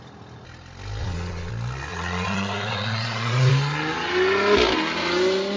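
Turbocharged Audi SQ5 V6, fitted with an Integrated Engineering cat-back exhaust, accelerating hard. About a second in the engine note starts climbing under a rising turbo whine, drops at a gear change with a sharp crack a little past the middle, then climbs again and cuts off at the end.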